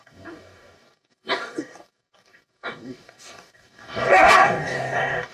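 Siberian husky puppies play-fighting, with short growls and barks; the loudest bark comes about four seconds in as they wrestle.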